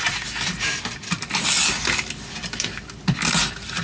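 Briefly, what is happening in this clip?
Paper and a cardboard box handled on a tabletop: irregular rustling, light taps and short scraping strokes, including a tape runner laying adhesive on patterned paper.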